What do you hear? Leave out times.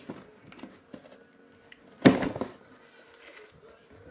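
Cardboard parcel box being opened and its packaging handled: irregular rustling and scraping of cardboard and wrapping, broken by sharp knocks and clatters.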